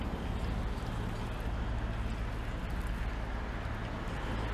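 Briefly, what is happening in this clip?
Steady outdoor city ambience: a continuous low engine rumble with a haze of traffic and river noise above it, no single event standing out.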